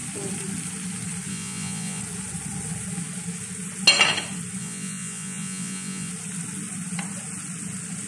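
Shrimp fajita filling in sauce sizzling steadily in a nonstick frying pan, with one sharp knock of the wooden spoon against the pan about four seconds in.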